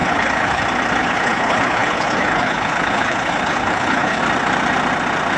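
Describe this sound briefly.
Heavy-duty tow truck's diesel engine idling steadily.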